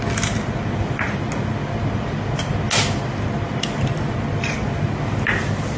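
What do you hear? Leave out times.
Eggs being cracked into a ceramic bowl: a few sharp, separate knocks of eggshell against the rim.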